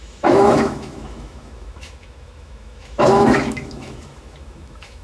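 GE GTW465ASN1WW top-load washing machine agitating a load of towels in soapy water. Two sudden swishing wash strokes come about three seconds apart; each is a surge of churning water that fades over about a second.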